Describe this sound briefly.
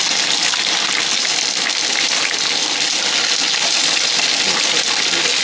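Food frying in oil in a skillet on a camp stove: a steady sizzle, broken by a few sharp clicks of the utensil against the pan.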